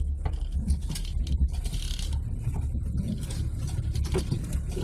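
Diesel Nissan Patrol 4x4's engine running low and steady while wading a shallow river, heard from inside the cab, with a few sharp knocks and short bursts of splashing water.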